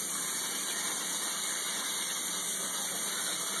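Steady rush of water from a hand-held shower sprayer rinsing a dog in a stainless-steel bathing tub.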